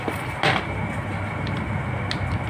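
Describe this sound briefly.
Hands handling a stand fan's plastic neck housing and wiring: a few sharp plastic clicks and knocks.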